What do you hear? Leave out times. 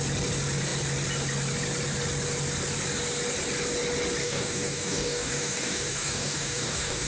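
PE plastic recycling machine running steadily: a constant machine hum with a strong, even hiss as plastic granules are blown through a stainless pipe into the feed hopper.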